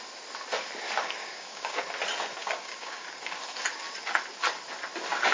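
Irregular footsteps across a floor littered with debris, a few steps a second.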